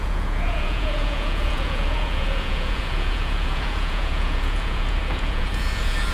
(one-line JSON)
{"title": "Brussels, Mont des Arts, the chimes / Le Carillon", "date": "2008-07-24 09:31:00", "description": "Brussels, Mont des Arts, the chimes.\nBruxlles, le carillon du Mont des Arts.", "latitude": "50.84", "longitude": "4.36", "altitude": "53", "timezone": "Europe/Brussels"}